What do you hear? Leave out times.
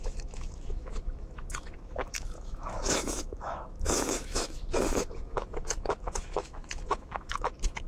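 Close-miked eating of spice-coated grilled skewers: steady chewing and biting made up of many short mouth clicks, with a few louder bites scattered through.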